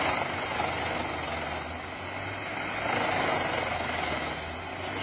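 Large trailer-mounted wood chipper and the tractor working its loading crane, a steady engine drone underneath, with the noise swelling louder about halfway through as pine logs feed into the chipper.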